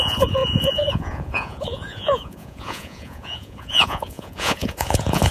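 Young gray wolf whining right at the microphone: one high held whine about a second long near the start, then a shorter wavering one, over close breathing and handling rumble. Near the end come a few sharp clicks as its teeth knock against the camera.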